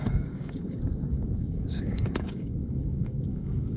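Steady low outdoor rumble with a few faint clicks of stones and pebbles as rocks are turned over by hand.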